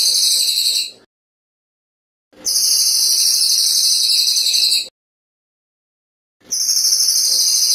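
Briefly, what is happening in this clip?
Cililin (crested jay) calling.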